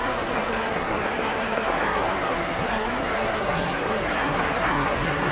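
Steady outdoor rushing ambience, an even hiss-like noise, with a few faint bird chirps from about three and a half seconds in.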